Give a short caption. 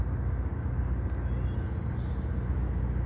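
Steady low engine rumble from motor traffic, with faint, short, high chirps now and then.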